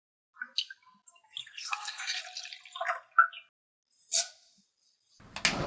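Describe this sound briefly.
Milk pouring into a stainless steel saucepan, with a few light knocks.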